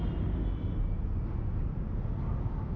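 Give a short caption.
Steady rumble of busy city road traffic: engines and tyres of passing vehicles.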